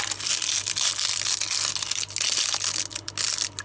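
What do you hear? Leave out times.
Chocolate wrappers of foil and red metallic film crinkling and rustling as they are handled and unwrapped.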